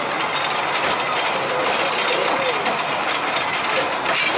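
Talyllyn Railway narrow-gauge steam train running along the line: steady running noise from the wheels on the track, with a sharp click near the end.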